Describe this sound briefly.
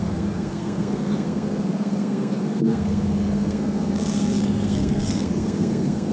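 Steady drone of a boat engine running at an even pitch.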